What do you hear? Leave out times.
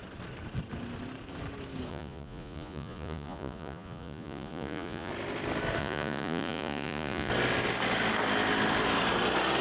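A 2015 Ford Ranger T6 pickup's 2.2-litre turbo-diesel engine pulling at low speed over rough dirt track, its pitch rising and falling as the throttle changes.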